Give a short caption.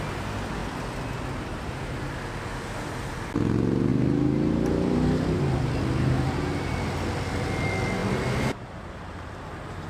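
Cars passing one after another through a roundabout, engines accelerating with rising and falling notes, in three stretches cut abruptly together.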